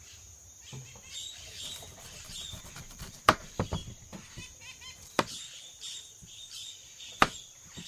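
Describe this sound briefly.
Rural outdoor ambience: a steady high-pitched insect drone with faint bird chirps.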